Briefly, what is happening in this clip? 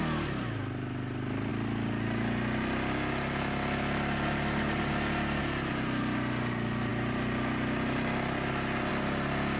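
CFMoto ATV engine pulling through deep snow, heard from on board.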